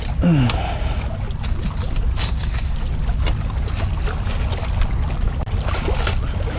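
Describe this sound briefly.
Water sloshing and splashing against granite jetty rocks as a black drum is scooped up in a landing net, with a steady low rumble underneath. Scattered small knocks and splashes run through it.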